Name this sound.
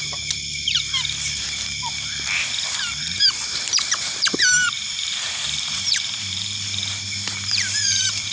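otter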